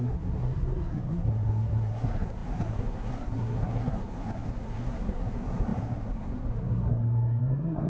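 Nissan GT-R's twin-turbo V6 running hard at fairly steady revs, heard onboard at speed over tyre and road noise. The engine note steps slightly lower about a second in, then holds steady.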